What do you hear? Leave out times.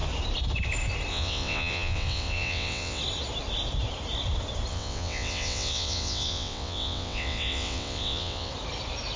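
Several birds singing and trilling continuously over a steady background hiss.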